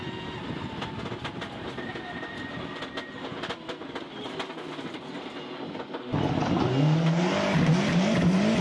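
Ford Escort RS Cosworth rally car at full speed on a stage, its 2.0-litre turbocharged four-cylinder heard from inside the cabin with road noise and rattling. About six seconds in, the sound switches to the car heard from outside, louder, with the engine revving up and dropping back several times through the gears.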